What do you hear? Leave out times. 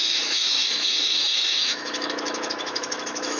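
Lapidary grinding machine running with a wet metal wheel, an opal pressed against it by hand.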